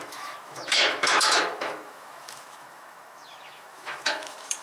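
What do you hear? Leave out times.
Metal clanks and clinks as a wheelbarrow wheel's axle is set back into the steel frame brackets and the fixings are worked with a spanner.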